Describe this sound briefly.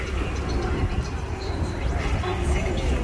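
Toyota Brevis's 2.5-litre D-4 twin-cam 24-valve straight-six started with the key and running at a quiet idle through its stock, unmodified exhaust.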